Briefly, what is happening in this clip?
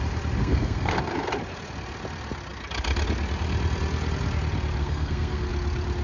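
Allis-Chalmers WD45 tractor engine running steadily, its speed shifting up and down as the Allied front loader's bucket is raised and the tractor is driven off.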